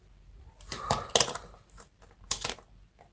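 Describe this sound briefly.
Scattered light clicks and taps of multimeter test probes and the opened drill battery pack being handled while its lithium cells are checked one by one. There are a few separate taps.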